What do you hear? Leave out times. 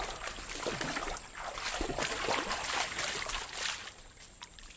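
Shallow swamp water splashing and sloshing as a hooked toman snakehead is hauled in and a man wades and steps through the water.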